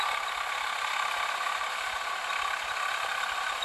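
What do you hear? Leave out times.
Diesel tractor engine running steadily under load as the tractor puddles a flooded paddy field on cage wheels.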